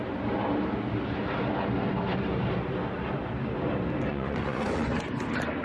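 A jet airliner flying over: a loud, steady rumble of its engines. Camera handling clicks come in near the end.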